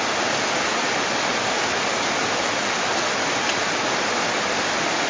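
Rain pouring down steadily: a dense, even hiss with no let-up.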